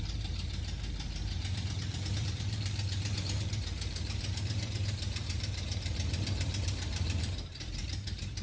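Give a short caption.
Dump truck engine running steadily while the truck dumps a load of firewood logs out of its bed.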